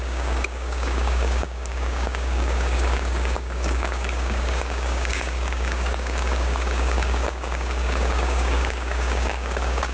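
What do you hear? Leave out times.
Rain bouncing off a photo blind, heard from inside it: a steady patter of drops with frequent sharper single hits, over a steady low rumble.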